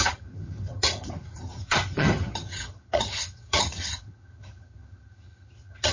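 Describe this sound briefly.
Kitchen utensils clinking and knocking on a wooden cutting board and a stainless steel pot while vegetables are chopped and mixed: scattered sharp clatters.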